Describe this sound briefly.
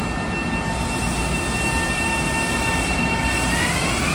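Electric commuter train's traction motors whining over a steady low rumble.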